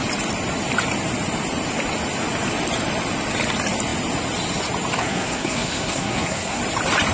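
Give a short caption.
Steady rush of a fast-flowing river, with scattered sharp clicks and knocks of a knife blade chopping and splitting a fresh bamboo shoot into shreds.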